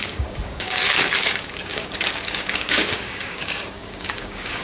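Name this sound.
plastic packet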